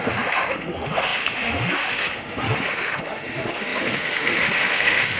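Small mud geyser in a flooded paddy field: muddy water bubbling and splashing steadily as gas wells up through it.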